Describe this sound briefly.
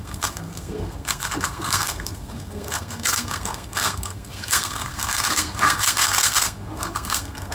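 A 3x3 speed cube being turned fast by hand.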